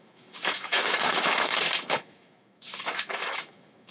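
A paper letter being unfolded and handled, rustling and crackling in a loud burst of about a second and a half, then a quieter rustle about three seconds in.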